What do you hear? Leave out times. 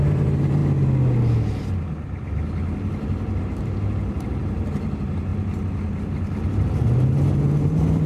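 Ford E350 van's diesel engine running after sitting 14 months.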